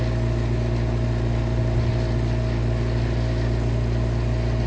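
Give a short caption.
Steady low machine hum, unchanging throughout, with a few faint steady tones above it and a couple of small knocks.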